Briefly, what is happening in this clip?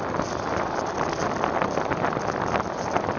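Steady wind noise buffeting the microphone of a bike-mounted camera, mixed with tyre rumble on asphalt, while riding a Dahon Dove folding bicycle.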